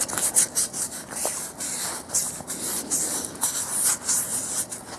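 Sandpaper rubbing on a metal coolant-pipe neck in quick, short back-and-forth hand strokes, a scratchy hiss. The hose sealing surface is being smoothed of corrosion ridges.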